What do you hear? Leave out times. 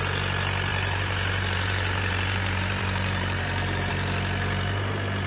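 Engine of a crawler-mounted pile driver rig running steadily as the machine is driven on its tracks by its side-mounted levers.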